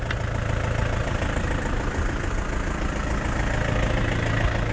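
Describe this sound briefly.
Tractor diesel engine running steadily.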